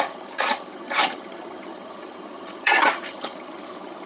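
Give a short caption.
Stone pestle pounding garlic, hot pepper and herbs in a granite mortar, mixed with a knife chopping celery on a wooden cutting board.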